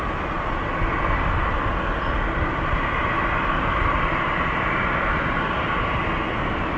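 Jet airliner engines running: a steady mechanical noise with a faint whine and low rumble.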